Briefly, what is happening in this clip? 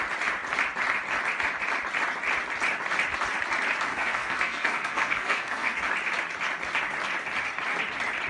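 Sustained applause from a crowd clapping by hand, dense and steady throughout.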